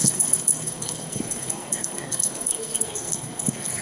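Light metallic jingling and clicking from a rat terrier's collar tags as the dog runs across the grass, most in the first second, then sparse faint ticks.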